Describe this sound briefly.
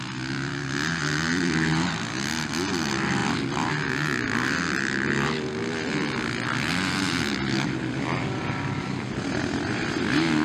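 Motocross bikes' engines revving hard and dropping off again and again as riders jump and corner, with several abrupt jumps in the sound where shots change.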